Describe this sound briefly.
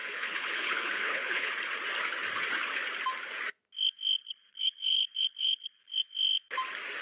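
A nature-sound soundtrack.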